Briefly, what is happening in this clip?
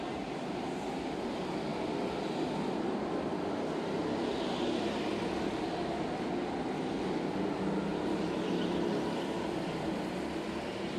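Go-karts running laps on an indoor track: a steady mechanical drone, with a higher whine that swells now and then as karts pass. The large hall makes it echo.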